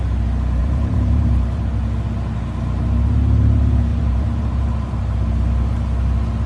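Car engine running with a steady low rumble, swelling briefly about a second in and again about three seconds in.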